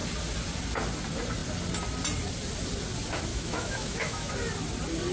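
Food sizzling steadily on a hibachi griddle, with a handful of sharp clacks over it.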